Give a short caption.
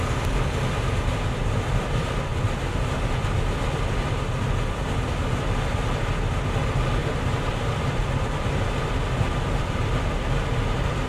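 Steady low road and engine rumble heard inside the cabin of a Land Rover Discovery 4 as it drives along.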